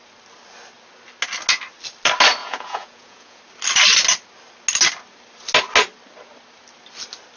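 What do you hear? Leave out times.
Chicken quarter deep-frying in hot oil in a stainless steel pot.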